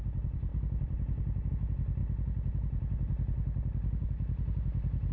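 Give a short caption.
Motorcycle engine idling with a steady low rumble, close to the microphone.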